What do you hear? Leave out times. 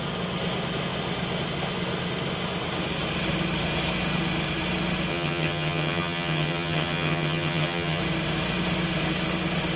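CNC benchtop milling machine with a belt-driven spindle.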